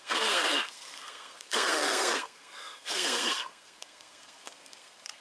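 Cordless drill boring into a wooden log in three short bursts, about half a second each, the motor's pitch sliding as it speeds up and slows.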